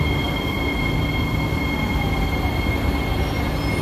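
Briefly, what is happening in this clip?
Running noise inside an SMRT C151A train car: a steady low rumble of wheels on rail.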